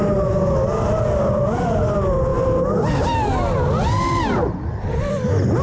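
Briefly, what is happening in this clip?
FPV quadcopter's motors and propellers whining, pitch rising and falling constantly with the throttle.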